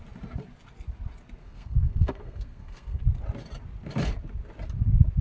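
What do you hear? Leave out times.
Large pots and dishes being washed by hand: irregular knocks and scraping.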